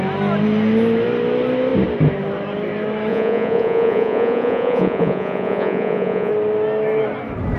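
Ferrari V8 sports car's engine accelerating hard up a hill-climb course, its pitch rising through the gears with two upshifts, about one and a half and four and a half seconds in. The sound fades slightly near the end as the car pulls away.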